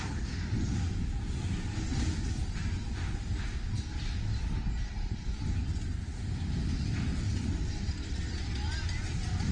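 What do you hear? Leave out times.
Spinning wild-mouse roller coaster car running along its steel track: a steady rumble of wheels and wind on a ride-mounted camera's microphone.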